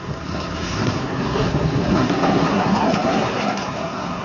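A small bus drives past close by, its engine and tyres growing louder to a peak about halfway through and then fading. A single sharp knock comes about half a second in.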